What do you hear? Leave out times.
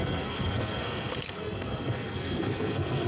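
Steam locomotive CN 89, a 2-6-0 Mogul, rolling slowly toward the listener with wheels squealing and clicking on the rails, growing steadily louder.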